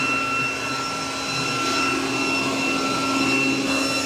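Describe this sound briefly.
Ryobi RBV3000VP corded electric garden vacuum-blower running steadily as it vacuums leaves and debris off paving: a constant roar of motor and fan with a high, steady whine over it.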